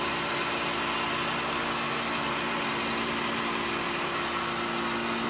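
Steady machine hum: two constant low tones over an even hiss, unchanging throughout.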